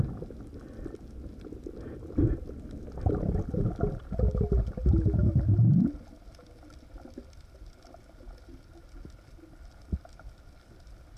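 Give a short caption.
Underwater sound picked up by a camera in a waterproof housing during a spearfishing dive.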